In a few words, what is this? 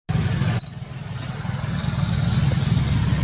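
background rumble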